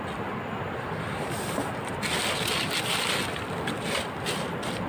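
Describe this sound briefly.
Dry leaves and twigs rustling and crackling as hands work a rope snare on the forest floor.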